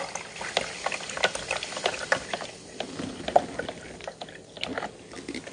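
Water pouring and trickling from a glass carafe into a drip coffee maker's reservoir, faint, with scattered light clicks and taps of the carafe and plastic parts being handled.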